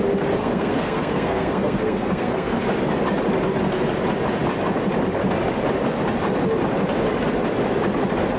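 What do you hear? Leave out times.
Freight train of open-top hopper cars rolling past close by, its steel wheels running steadily over the rails.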